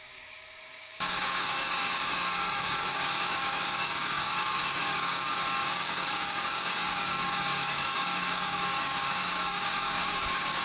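Speedboat engine running at steady cruising speed, heard from inside the boat, a loud unchanging drone with hiss over it. It comes in suddenly about a second in.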